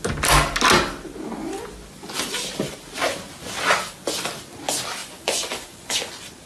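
A series of irregular clicks and knocks, the two loudest about half a second apart near the start, the rest fainter and spaced roughly every half second.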